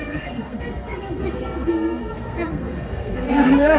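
Several people talking over each other at once, growing louder near the end.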